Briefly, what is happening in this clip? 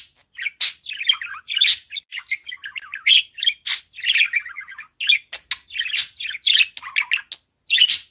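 Budgerigar warbling and chattering without letup: a fast stream of chirps, squeaks and sharp clicks.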